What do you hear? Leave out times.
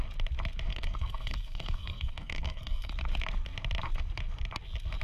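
Mountain bike ridden fast down a rough forest dirt trail, heard from a helmet camera: a constant dense rattle and clatter from the bike over the bumpy ground, with tyres crunching on dirt over a heavy low rumble.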